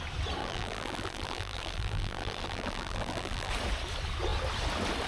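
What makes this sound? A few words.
ocean waves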